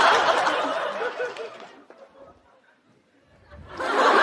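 Studio audience laughing. A wave of laughter dies away about two seconds in, and a second swell of laughter rises near the end.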